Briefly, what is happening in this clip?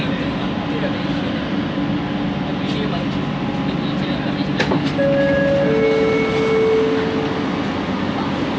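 Bombardier Innovia ART 200 metro train's linear-motor drive humming steadily as it slows into a station.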